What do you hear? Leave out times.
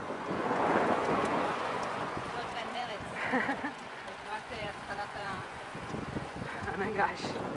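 Wind rushing over the microphone of a camera carried on a moving road bicycle.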